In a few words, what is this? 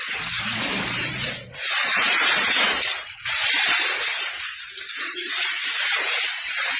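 PPE kit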